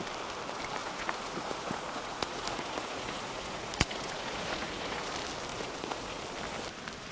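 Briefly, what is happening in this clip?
Steady crackling and hissing of an advancing lava flow burning through grass and brush.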